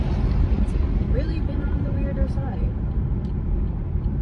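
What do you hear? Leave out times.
Steady low rumble of road and engine noise inside a moving car's cabin.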